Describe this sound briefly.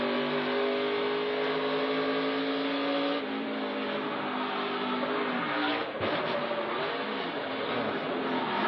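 In-car sound of a NASCAR Xfinity Series Toyota Supra's V8 engine running at speed, heard through the in-car camera microphone.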